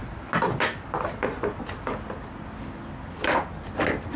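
Hard plastic clicks and knocks as a 3D-printed air inlet duct is handled and pressed into place around a car's radiator: several quick ones in the first second and a half, and two louder knocks about three and a half and four seconds in.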